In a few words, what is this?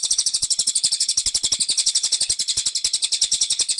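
songbird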